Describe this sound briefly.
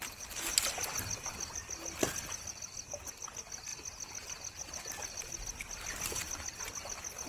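Night lakeside ambience: insects trilling in a fast, steady pulse over a soft trickle of water.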